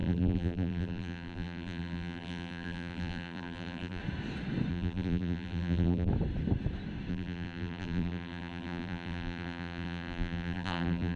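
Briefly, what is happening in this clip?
A freight train of open gondola wagons and container flatcars rolling past: a steady low rumble and clatter of steel wheels on the rails.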